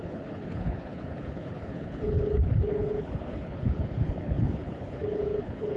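Telephone ringback tone playing from a mobile phone's speaker: a low double ring, two short beeps close together, repeating about every three seconds. It means the outgoing call is ringing at the other end and has not yet been answered.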